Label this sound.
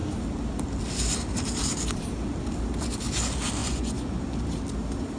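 fingers rubbing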